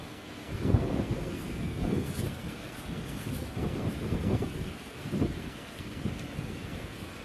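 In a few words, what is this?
shotgun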